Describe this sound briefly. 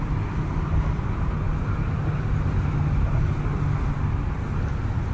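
Steady, rumbling wind noise buffeting the microphone.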